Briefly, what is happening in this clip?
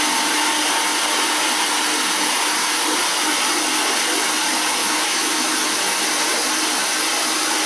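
Hand-held hair dryer running steadily as it blows on a person's hair.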